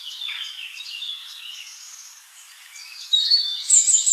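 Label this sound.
bird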